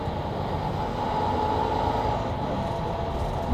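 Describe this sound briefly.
Mercedes-Benz Citaro C2 LE city bus under way with its ZF EcoLife automatic gearbox, heard from the rear seats near the engine: a steady low diesel rumble with running and road noise.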